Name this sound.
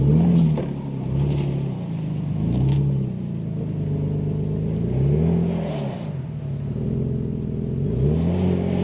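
SUV engine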